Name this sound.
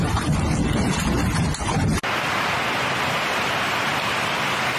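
rain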